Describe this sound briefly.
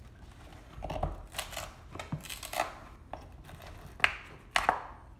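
Nailed and glued pine crate lid being pried open with a small pry bar: a string of sharp wood cracks and creaks in irregular bursts as the boards give.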